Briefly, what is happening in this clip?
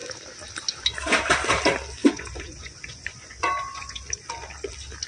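Battered fritters deep-frying in hot oil, a steady sizzle full of small pops and crackles.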